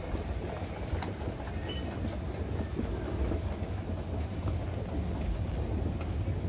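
Escalator running under load as it is ridden: a steady low mechanical rumble with a few faint clicks.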